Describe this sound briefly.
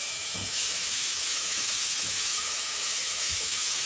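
Raw rice and onion sizzling in hot oil.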